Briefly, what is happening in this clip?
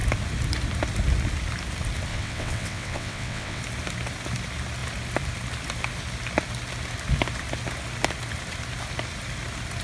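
Steady rain pattering.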